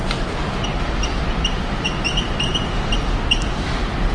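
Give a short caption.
Marker squeaking on a whiteboard while drawing zigzag lines: short, high squeaks in quick runs of several at a time.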